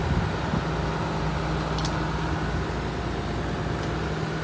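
Steady low mechanical hum, as of a machine running, with a constant low tone and a few faint ticks.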